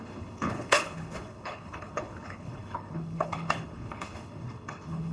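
Scattered clicks and light knocks of plastic toy food and a clear plastic food box being handled and packed, the loudest a little over half a second in.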